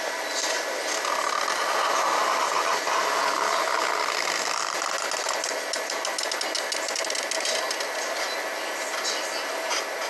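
Felt-tip marker scratching over cardboard as outlines are traced and retraced, with a quick run of short, sharp strokes from about halfway through.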